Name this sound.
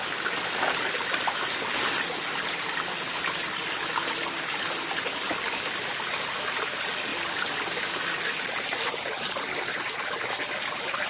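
insects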